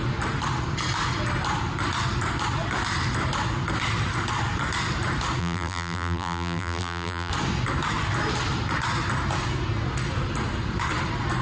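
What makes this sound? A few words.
table tennis ball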